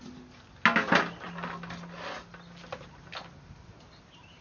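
Large aluminium basin set down on a wooden table with a clank about a second in, ringing briefly, followed by a few lighter knocks of handling.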